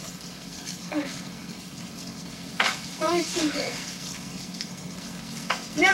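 Steady hum and hiss of a quiet room, with a short bit of a person's voice about two and a half seconds in, just after a click, and a fainter one about half a second in.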